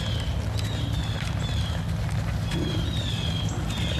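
A mule's hooves stepping on soft dirt as she walks over ground poles, with one sharp knock about one and a half seconds in.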